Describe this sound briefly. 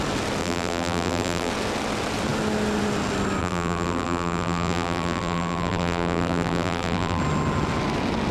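Small electric RC plane's brushless motor and propeller whining over rushing air, heard from on board, the pitch sliding up and down as it flies.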